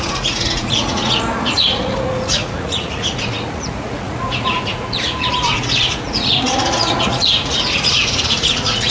Chastre, Belgique - Sparrows
Sparrows fights in the very quiet village of Villeroux, and the village gentle ambiance a summer evening.
Chastre, Belgium, 14 August 2016